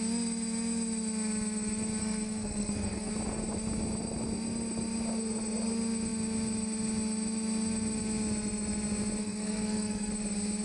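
TBS Discovery quadcopter's four brushless motors and propellers whining steadily in flight, heard close up, with a thin high tone over the top. The sound turns rougher and noisier for a few seconds from about two and a half seconds in.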